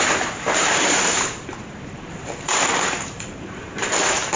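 Paper takeaway bags and wrappers rustling and crinkling in several short bursts as food is unpacked, with a sharper crinkle about two and a half seconds in.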